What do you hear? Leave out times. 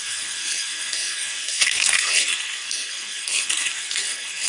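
Felt-tip marker strokes scratching and squeaking faintly on paper as a hiss.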